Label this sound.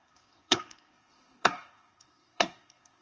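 sickle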